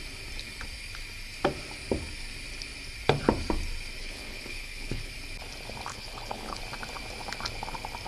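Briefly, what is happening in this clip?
Thick göce tarhana stew with cowpeas and lamb bubbling in a pot on the boil, with many small pops of bursting bubbles.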